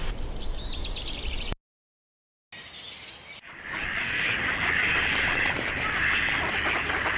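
Outdoor ambience with a series of high bird chirps, cut off about two seconds in. After a short silence, a steady chatter of many ducks quacking begins about four seconds in.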